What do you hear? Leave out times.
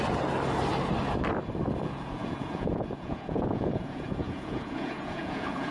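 Humsafar Express AC three-tier passenger coaches rushing past at speed: a loud, continuous roar of wheels on rails and moving air.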